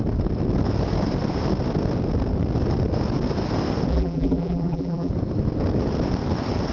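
Steady, loud wind rush buffeting the microphone of a camera mounted on a hang glider in flight, the airflow from the glider's airspeed.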